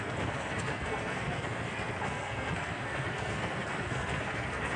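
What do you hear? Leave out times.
Motorcycle engine running steadily under way on a rough dirt road, mixed with loud, even rumbling road noise.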